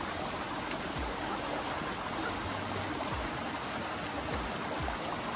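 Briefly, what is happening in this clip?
Steady rush of a mountain stream flowing over rocks, with a few soft low thumps underneath.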